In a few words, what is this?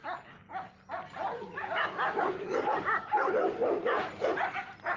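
dog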